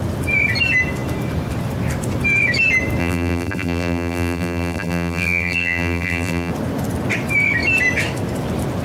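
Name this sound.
bird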